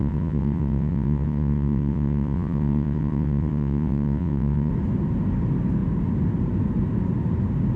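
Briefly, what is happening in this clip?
Steady in-flight cabin noise of a Boeing 737-800 heard from a window seat over the wing: a low rumble of airflow and CFM56-7B turbofan engines, with a thin steady whine above it.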